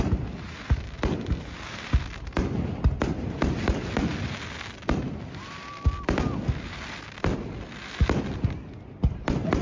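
Fireworks display: aerial shells bursting in an irregular series of sharp bangs, about two a second, with a hissing haze between them.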